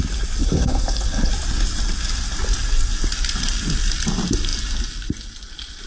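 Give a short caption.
Water gurgling and sloshing as heard underwater.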